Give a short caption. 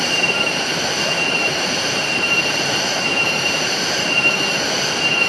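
Shallow rocky forest stream trickling and splashing over stones, with an insect chorus over it.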